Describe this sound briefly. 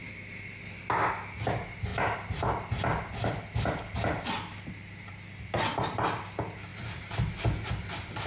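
Chef's knife dicing an onion on a wooden chopping board.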